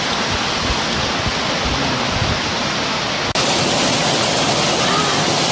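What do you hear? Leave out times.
Stream and small waterfall rushing over rocks, a steady noisy wash.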